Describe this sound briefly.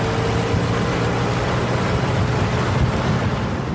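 A car driving along at speed: steady engine hum with road and air rush.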